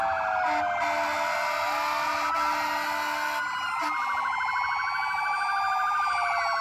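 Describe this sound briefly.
Several fire truck sirens sounding at once, their slow rising-and-falling wails overlapping one another.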